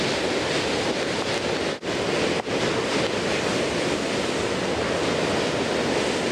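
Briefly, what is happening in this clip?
Tropical-storm-force wind buffeting the microphone over heavy surf breaking on the rocks: a loud, steady rush of noise, with two brief drops where the footage cuts.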